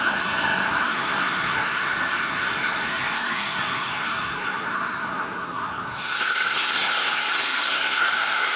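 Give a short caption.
N-scale model trains running on the layout's track: small electric motors whirring and wheels clattering and scraping over the rails.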